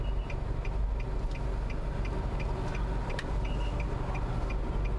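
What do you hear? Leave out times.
Car cabin noise: a steady low engine and road rumble.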